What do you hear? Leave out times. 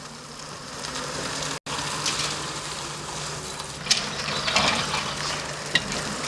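Crackling hiss with a steady low hum and scattered clicks.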